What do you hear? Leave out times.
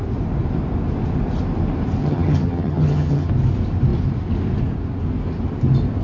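Scania city bus heard from inside the passenger cabin while under way: steady engine and road rumble, with a few faint knocks and rattles.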